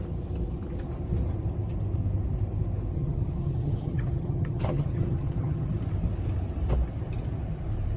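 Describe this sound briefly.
Semi truck's diesel engine running steadily, heard from inside the cab as a low rumble, with light rattles and clicks scattered through it.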